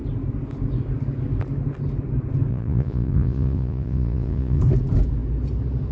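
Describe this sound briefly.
Car cabin noise while driving: a steady low rumble of engine and tyres on the road.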